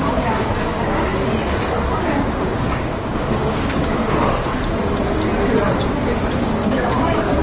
Main Station, Aarau, Schweiz - Sounds of Tickets
Commuters check their tickets while hurrying to the local trains
3 February 2016, 17:33